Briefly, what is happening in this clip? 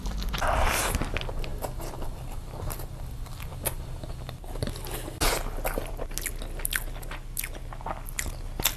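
Close-miked eating sounds of a man biting meat off a roasted chicken leg and chewing it, with many small wet mouth clicks.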